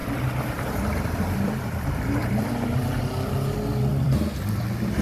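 A Pajero 4x4's engine running at low revs, its pitch rising and falling, while the vehicle wades through a shallow river with water washing around it.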